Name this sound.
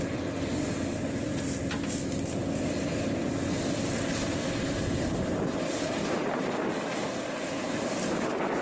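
combine harvester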